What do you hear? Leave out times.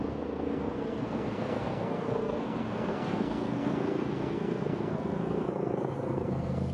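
AgustaWestland AW139 police helicopter flying low overhead: its rotor and twin turbines make a loud, steady drone with a low hum.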